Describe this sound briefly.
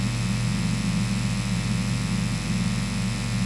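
Steady low electrical hum with a faint hiss underneath and no other sound: the background noise of the microphone line.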